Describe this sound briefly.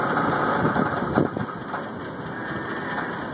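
Diesel locomotive engine running steadily.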